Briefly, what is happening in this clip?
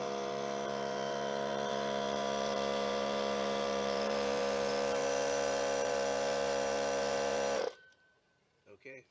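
Central Pneumatic 3-gallon oilless hot dog air compressor running its break-in with the regulator open, so the pump blows air through freely.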